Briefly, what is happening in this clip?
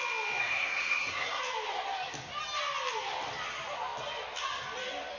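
Cheerleading squads chanting and shouting in unison, call after call each falling in pitch, with sharp claps and stomps on the gym floor over crowd noise.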